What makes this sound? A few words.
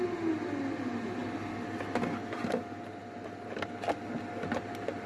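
cooling fan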